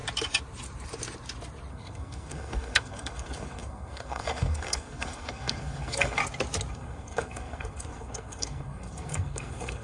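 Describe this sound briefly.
Scattered clicks and rattles of plastic wiring-harness connectors being handled and pushed into the sockets on the back of a car radio head unit.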